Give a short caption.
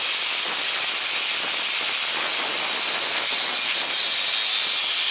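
5-inch angle grinder with a cutoff wheel cutting through a hardened steel clevis bolt: a loud, steady grinding whose pitch wavers up and down as the wheel bites into the bolt.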